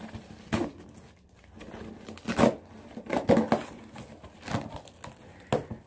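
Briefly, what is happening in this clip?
Cardboard box being opened and its paper packing handled, with irregular crinkling, rustling and tearing and scattered clicks.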